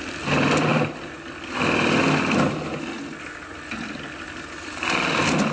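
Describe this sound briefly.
Drill press running with a steady motor hum, its bit boring through the pages of an art catalogue.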